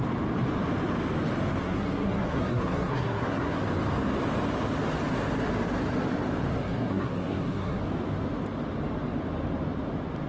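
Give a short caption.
City street traffic: passing cars make a steady rushing noise that slowly fades.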